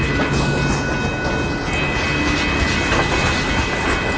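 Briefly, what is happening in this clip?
Freight train cars rolling past with steady wheel-on-rail noise.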